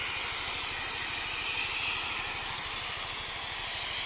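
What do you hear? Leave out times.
High-pressure spray gun hissing steadily as it throws a fine chemical mist, over the low, steady running of the HTP sprayer pump's 5 hp diesel engine.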